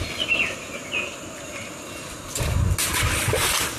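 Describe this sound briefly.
Knocks and scuffs of a person stepping and moving over rocks at the water's edge.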